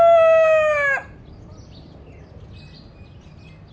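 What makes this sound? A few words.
rooster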